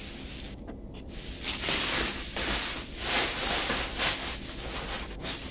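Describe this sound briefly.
Plastic bag crinkling and rustling as it is pulled off a wall clock and pushed into a cardboard box.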